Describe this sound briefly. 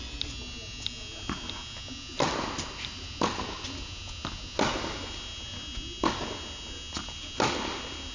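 Tennis racket striking the ball on forehands.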